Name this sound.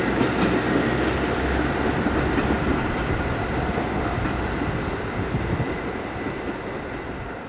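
train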